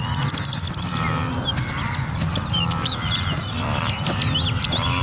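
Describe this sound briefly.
Grassland ambience: many short bird chirps and whistles.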